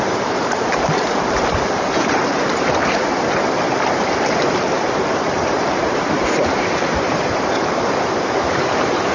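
Shallow river current rushing steadily over rocks, with a few light splashes of wading in the water.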